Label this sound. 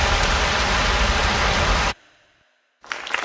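fire extinguisher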